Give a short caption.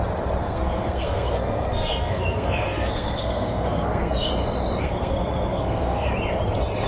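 Many wild birds chirping, trilling and whistling over a steady loud rushing background noise from the outdoor nest-cam microphone.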